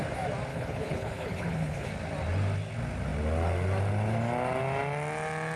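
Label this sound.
engine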